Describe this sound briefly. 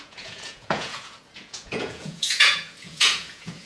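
Irregular clinks, taps and rustles of eating at a table: dishes, cutlery and food packaging being handled.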